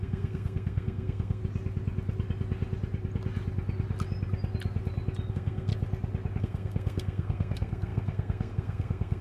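A small engine running steadily, a rapid, even low pulsing of about nine beats a second with a steady hum above it. A few sharp clicks sound over it.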